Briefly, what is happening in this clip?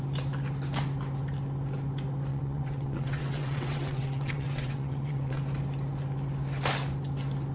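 Close-up eating sounds: chewing and biting of fast food.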